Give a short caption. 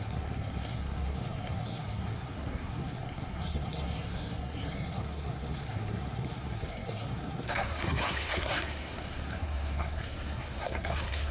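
Outdoor ambience at a forest pond.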